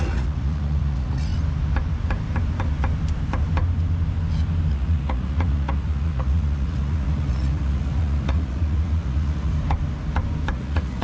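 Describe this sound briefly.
Meat cleaver chopping braised meat on a round wooden chopping block.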